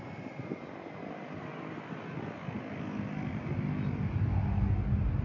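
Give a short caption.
KiHa 183 diesel railcar train approaching with its diesel engines running: a deep rumble that grows steadily louder, with a high whine slowly falling in pitch.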